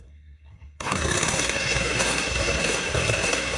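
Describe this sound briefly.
Electric hand mixer beating egg whites and sugar in a glass bowl.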